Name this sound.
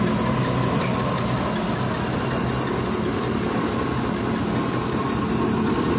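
boat engine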